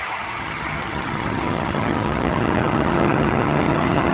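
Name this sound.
truck engine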